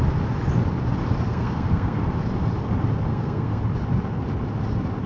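Small motorcycle riding steadily along a concrete road: the engine and rushing wind and road noise on the microphone make an even, unbroken sound.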